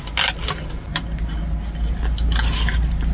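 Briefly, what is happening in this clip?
Handling noise from an instrument cluster's circuit board being worked in rubber gloves around its LCD ribbon-cable connectors: small clicks, scrapes and rustles.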